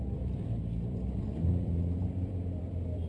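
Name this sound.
van engine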